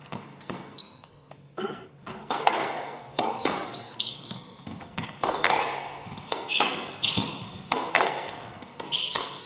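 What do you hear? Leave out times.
Squash rally.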